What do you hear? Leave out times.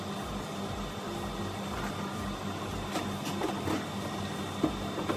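Steady mechanical hum of commercial kitchen refrigeration equipment.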